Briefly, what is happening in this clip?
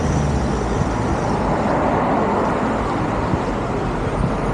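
Road traffic on a street alongside.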